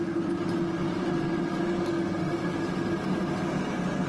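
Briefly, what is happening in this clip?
Electric nut butter mill running steadily as it grinds hazelnuts into butter, its motor giving an even hum.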